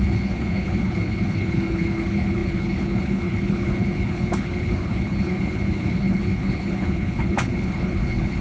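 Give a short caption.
Steady cabin hum with a constant high whine inside a parked Boeing 757-300 at the gate before pushback, from its ventilation and air-conditioning running with the engines not yet started. A few sharp clicks come through.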